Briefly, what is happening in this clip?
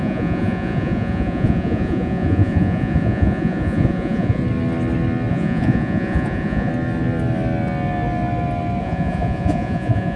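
Airbus A320 cabin noise during the climb after takeoff.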